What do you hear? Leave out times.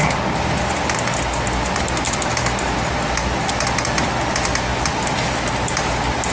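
Small, irregular scratching and ticking as a pointed metal tool scrapes and picks across the solder side of a circuit board.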